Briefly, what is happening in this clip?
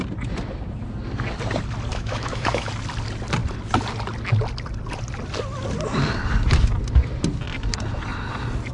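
Boat-side handling while fighting a hooked smallmouth bass: many scattered clicks and knocks of fishing gear and boat over a steady low rumble.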